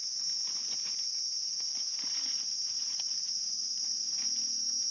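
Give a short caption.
Steady high-pitched drone of forest insects.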